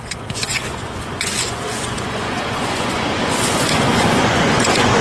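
A few sharp clicks and scrapes of a small hand hoe digging in dry soil for Chinese artichoke tubers. Under them a rushing noise swells steadily from about one and a half seconds in.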